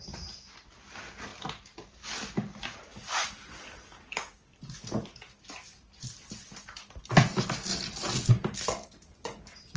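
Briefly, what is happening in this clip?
A kitten playing: irregular soft knocks and scratchy scuffles of paws and claws against a carpeted cat scratcher and a tile floor as it wrestles a toy mouse on a string. The louder knocks come in a scattered handful, not in any rhythm.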